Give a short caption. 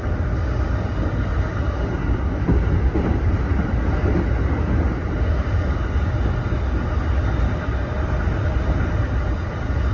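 JR East E231 series electric train running steadily, a continuous low rumble of wheels on rail.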